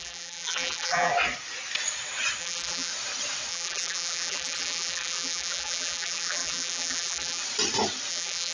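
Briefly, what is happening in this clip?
Potato chips (fries) deep-frying in hot oil in a stainless steel pan, a steady sizzle.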